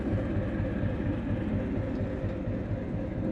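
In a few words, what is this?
diesel locomotive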